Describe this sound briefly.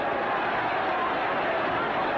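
Football stadium crowd cheering after a goal, a steady, unbroken wall of voices.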